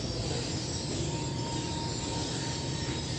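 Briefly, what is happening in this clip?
Steady mechanical running noise of a commercial bakery's conveyor oven and extractor hood, a mix of low hum and hiss.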